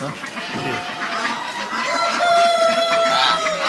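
Rooster crowing among many penned fowl. One long, held crow runs from about halfway through and falls off in pitch at its end, over clucking and calling from the other birds.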